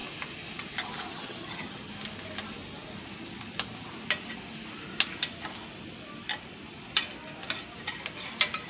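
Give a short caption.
Longfin trevally grilling on a wire grill over hot charcoal.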